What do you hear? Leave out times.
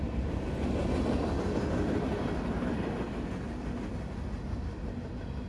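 Freight cars of a mixed manifest train rolling past at a grade crossing, their steel wheels rumbling and clacking on the rails.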